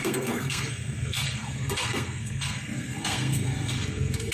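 Metal ladle clinking and scraping against a stainless-steel tray as it scoops fish cakes and meatballs out of the broth, several short sharp knocks, the loudest near the end. A steady low engine hum of traffic runs underneath.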